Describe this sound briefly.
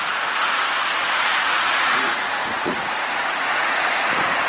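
Continuous noise of tyres and engines from cars and trucks passing on a multi-lane expressway.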